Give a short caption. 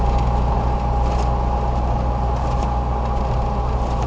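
Inside a car driving through deep snow: a steady low engine and road rumble with a faint steady whine, and scattered clicks and knocks.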